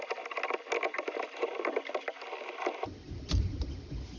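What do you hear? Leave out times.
Handling noises from a 3D-printed generator assembly: plastic parts and steel rods clicking, knocking and scraping irregularly as they are slid together and adjusted by hand.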